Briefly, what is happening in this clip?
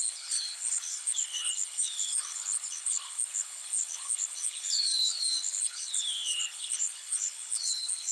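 Countryside ambience.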